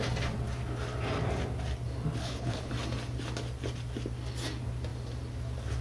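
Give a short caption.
Shaving brush working soap lather on the face, a faint soft swishing with a few light clicks, over a steady low hum.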